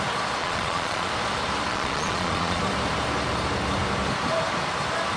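Diesel railcars idling while stopped at a station platform: a steady engine hum with no change in pitch.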